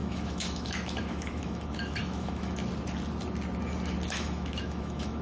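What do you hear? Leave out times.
Boiled crawfish being cracked and peeled by hand: scattered sharp shell cracks and wet squishes.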